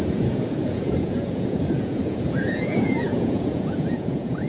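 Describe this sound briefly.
Steady low rush of wind buffeting the microphone over beach surf.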